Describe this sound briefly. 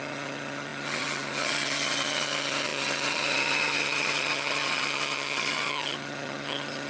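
Electric drill boring holes through a downhill ski.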